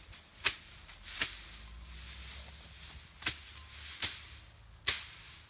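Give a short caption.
Machete blade chopping through tall grass.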